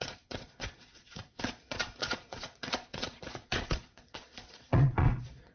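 Tarot cards being shuffled by hand: a run of quick, crisp, irregular card clicks, with one heavier thump about four and a half seconds in.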